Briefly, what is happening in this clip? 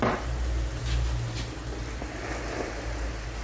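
Food frying gently in a pan over a gas flame, a soft sizzle with scattered crackles and pops.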